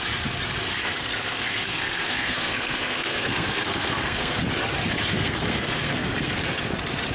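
Steady rushing hiss of air and wind around a moving chairlift chair, swelling a little around the middle.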